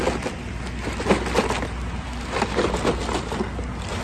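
Plastic sheet or bag rustling and crinkling in irregular bursts as it is handled, over a steady low rumble.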